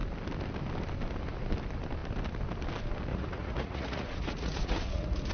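Storm wind buffeting the phone's microphone in gusts, over heavy surf breaking on rocks.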